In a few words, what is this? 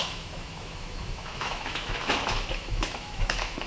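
snack packet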